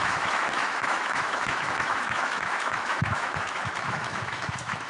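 Audience applauding, with many individual claps standing out; the applause dies away near the end.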